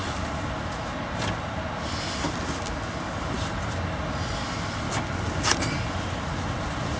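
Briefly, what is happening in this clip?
Steady low rumble of an Amtrak passenger train in motion, heard from inside a sleeper compartment, with a few brief knocks and clicks.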